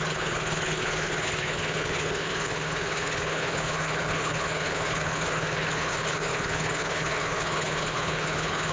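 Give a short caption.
Vertical flat-die pellet mill (D26 with a 4 mm die) running steadily under load, pressing out feed pellets, with a constant pitched machine hum.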